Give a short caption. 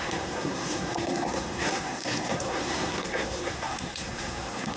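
A wood fire in a clay stove crackling with scattered faint pops as it chars a cow leg on a wire grill.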